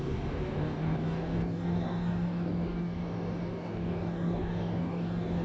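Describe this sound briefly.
Zenith STOL light aircraft's engine and propeller heard from inside the cockpit.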